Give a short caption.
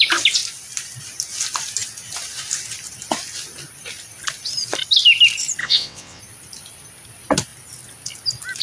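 Several forest birds calling: short series of repeated whistled notes and quick trills, over a steady high-pitched insect drone. A few sharp knocks sound now and then.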